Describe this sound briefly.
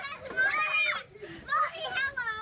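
A group of children's high-pitched voices, calling out and exclaiming in short, excited bursts.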